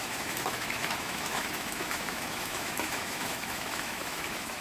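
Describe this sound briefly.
Rain falling on a garden.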